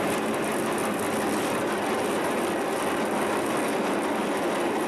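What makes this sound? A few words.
farm machine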